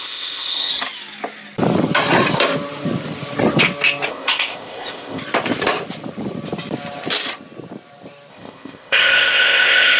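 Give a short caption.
Handheld Dekton circular saw cutting a board in short runs, with pauses between.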